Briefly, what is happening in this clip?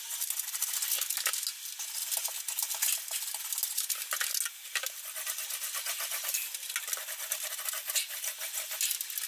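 Small paint roller spreading a wet coat of sealer over a ceiling, giving a fine, sticky crackle.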